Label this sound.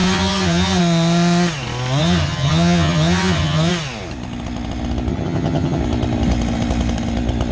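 chainsaw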